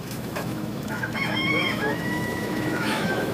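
A rooster crowing once, about a second in, ending in a drawn-out held note.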